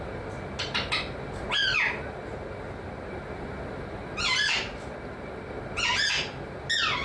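Alexandrine parakeet giving about five short squawking calls, a second or two apart.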